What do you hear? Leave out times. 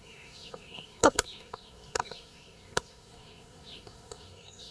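Outdoor background of birds chirping with many short repeated calls.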